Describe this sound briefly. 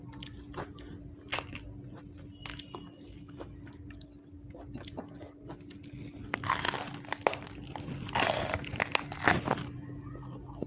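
Crunching and chewing of raw vegetables.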